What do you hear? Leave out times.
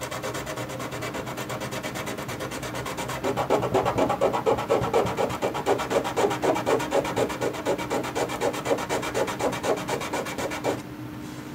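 Hand sanding of plastic model-kit parts: a sanding pad rubbed quickly back and forth over glued seams, smoothing them for priming.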